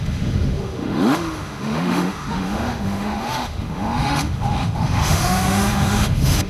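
Motocross dirt bike engine revving up and dropping back again and again as the bike rides past, with a high buzzing tone.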